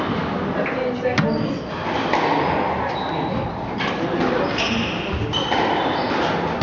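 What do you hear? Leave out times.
Squash rally: the ball cracking off racquet strings and the court walls in an irregular series of sharp hits, with short high shoe squeaks on the wooden floor. Spectators talk quietly underneath.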